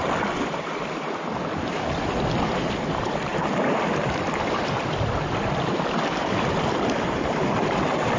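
Small sea waves washing at the water's edge, with wind on the microphone; a steady wash that swells a little near the end.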